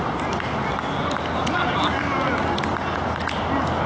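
Voices shouting and calling out across a rugby pitch during open play, over a steady outdoor noise, with scattered sharp clicks.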